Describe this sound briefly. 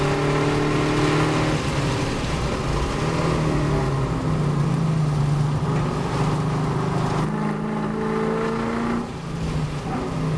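V8 race car engine heard from inside the cabin, revving up hard and dropping back several times as it is driven through gear changes, braking and corners.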